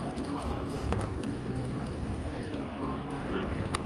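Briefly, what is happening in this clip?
Poker-room background: indistinct chatter of many voices over a steady low hum.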